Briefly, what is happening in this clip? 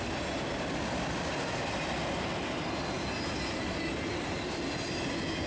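Cars of a manifest freight train rolling past at close range: steady, loud noise of steel wheels on the rails.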